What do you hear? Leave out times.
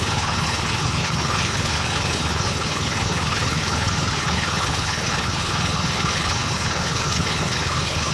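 Engine of a traditional oil-well drilling rig running steadily at an even speed.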